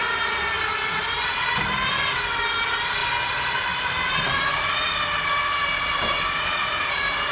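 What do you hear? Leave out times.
Electric drive motor of a Zonzini Domino stair climber whining as it climbs a staircase under a 160 kg load.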